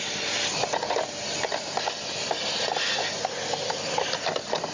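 Vacuum cleaner running with a steady hiss of air as its brush-nozzle hose sucks leaves and dirt out of a car's empty battery tray, with scattered small clicks throughout.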